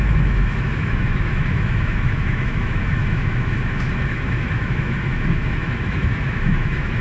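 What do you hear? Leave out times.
Steady road and engine noise inside a moving car's cabin.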